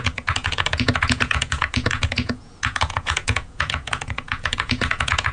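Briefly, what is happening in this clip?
Typing on a GamaKay MK61 61-key mechanical keyboard with spray-lubed Gateron Optical Yellow linear switches.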